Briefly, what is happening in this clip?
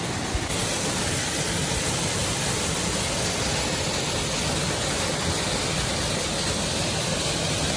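Small waterfall rushing steadily down a rocky channel, a constant loud hiss of falling water.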